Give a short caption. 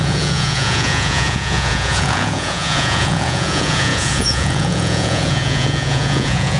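Off-road vehicle's engine running, its pitch rising and falling as engine speed changes.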